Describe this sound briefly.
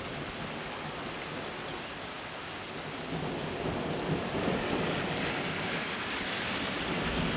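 Heavy thunderstorm rain falling steadily on wet streets, with rolling thunder.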